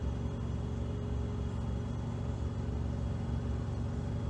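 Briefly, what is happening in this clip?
Steady running of an engine together with the rush of a propane burner flame on thermoplastic marking equipment.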